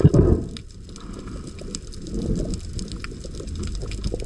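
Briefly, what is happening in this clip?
Muffled underwater sound heard through a diving camera's housing: a low rumble of water with scattered knocks and clicks as a speared fish is handled on the spear shaft.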